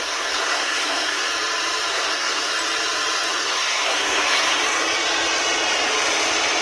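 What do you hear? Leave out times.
Gas torch burning at full flame into a small firebrick forge, a steady rush of noise.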